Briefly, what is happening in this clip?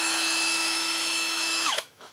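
Milwaukee cordless compact router running at high speed with a steady whine, flush-trimming the overhanging PVC edge trim.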